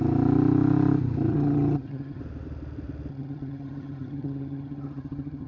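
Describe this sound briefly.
Kawasaki GPZ500S parallel-twin engine heard from the rider's helmet, pulling with its pitch rising.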